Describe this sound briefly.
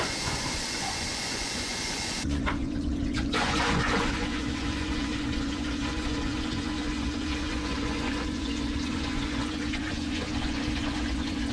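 Kitchen sink faucet running full into 5-gallon plastic buckets.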